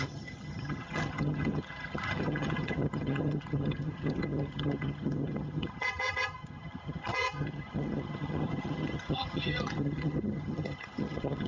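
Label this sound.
car horn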